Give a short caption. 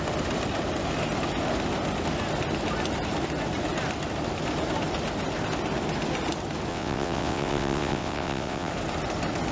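Belt-driven threshing machine running.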